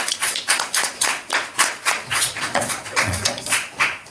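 A small audience clapping, loudest in the first couple of seconds and dying away by about three seconds in, with a low thump near the end.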